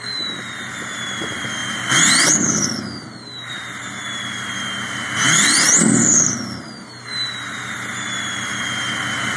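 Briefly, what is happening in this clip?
A 2006 Ford F-250's 6.0 Power Stroke V8 turbodiesel, with a 2003 turbo swapped in and a 4-inch straight-piped exhaust with no cat and no muffler.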